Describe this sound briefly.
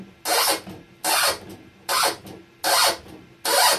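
A 3D-printed plastic screw anchor is turned by hand with a screwdriver into the edge of an XPS foam board.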